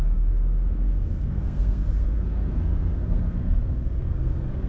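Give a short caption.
Car driving: a steady low rumble of engine, tyres and wind.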